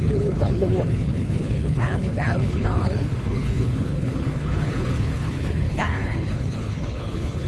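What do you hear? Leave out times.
Busy street ambience with a steady rumble of road traffic from passing cars and motorbikes, and scattered voices of people nearby.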